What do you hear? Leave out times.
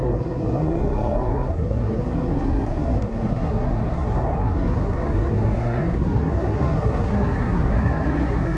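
KTM 1290's V-twin motorcycle engine under way, its pitch climbing under throttle and dropping back at each gear change several times, over a steady rush of wind and road noise.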